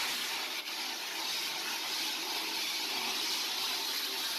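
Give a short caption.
Electric pressure washer blasting water against a freshly exposed screen-printing screen to wash out the emulsion.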